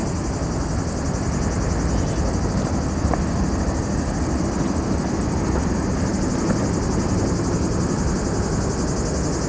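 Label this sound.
insects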